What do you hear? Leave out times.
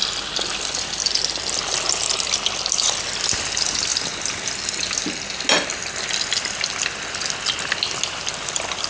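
Corn kebabs deep-frying in hot oil, a steady sizzle full of small crackling pops.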